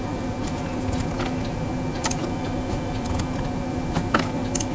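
Sparse computer keyboard keystrokes, a few scattered clicks, over a steady low hum.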